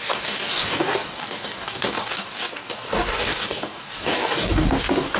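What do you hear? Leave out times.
Cardboard box flaps being pushed open and shrink-wrapped skateboard decks pulled out.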